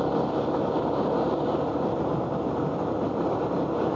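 Yamaha Exciter 150 motorcycle's single-cylinder engine running steadily at cruising speed, mixed with steady wind and road noise.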